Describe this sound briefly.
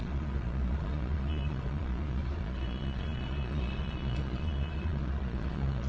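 Busy road traffic: a steady low engine and road rumble.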